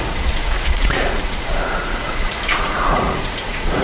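A few faint, scattered clicks of a computer mouse over quiet room tone.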